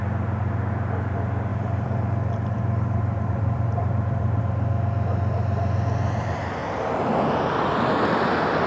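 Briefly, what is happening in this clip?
Distant GE ES44C4 diesel locomotives of an approaching freight train running with a steady low drone.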